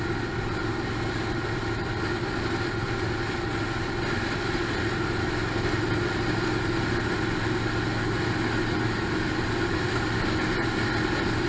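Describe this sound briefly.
Motorcycle engines running steadily at cruising speed, with a constant rush of wind and road noise and no change in pitch.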